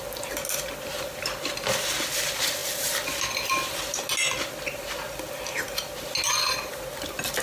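Metal spoon clinking and scraping against a bowl of congee: a few light, separate clinks, the sharpest a little under four and a half seconds in. A faint steady hum runs underneath.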